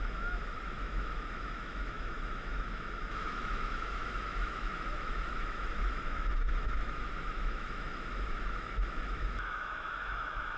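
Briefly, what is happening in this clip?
Steady rush of white water pouring over and churning below a river weir, heard close from a kayak.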